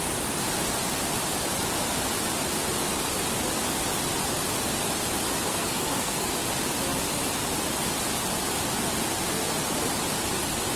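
River rapids rushing: a steady, unbroken noise of churning whitewater.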